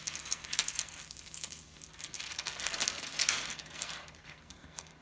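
Clear plastic protective film on a diamond painting canvas crinkling in irregular rustles as hands smooth and press it flat. The crinkling dies down near the end.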